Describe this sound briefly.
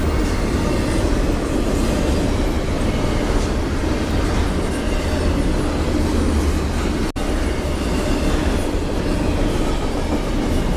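Freight train crossing the bridge overhead: a loud, steady rumble of rail cars rolling past without a break.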